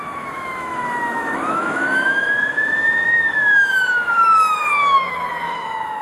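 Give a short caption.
Emergency vehicle siren on a wail.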